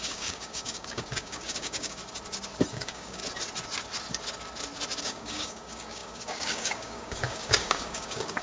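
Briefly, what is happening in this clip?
Small stripped metal toy-truck parts being wiped by hand with a paper towel.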